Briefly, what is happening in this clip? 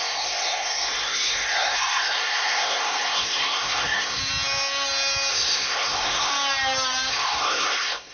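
Small electric rotary tool with a metal cutoff wheel cutting thin aluminium aircraft skin.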